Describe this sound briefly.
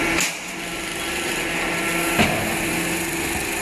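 Hydraulic presses for dismantling scrap electric motors running with a steady hum, with a handful of sharp metal clanks as motor rotors and stators are handled and pressed.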